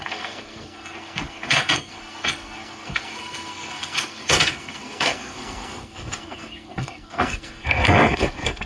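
Scattered knocks and clatters of objects being handled, with a denser, louder scraping clatter about seven and a half seconds in; a faint steady hum runs underneath.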